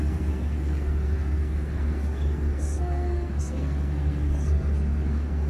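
Steady low drone of a cruise boat's engine while under way, with faint voices of people on deck.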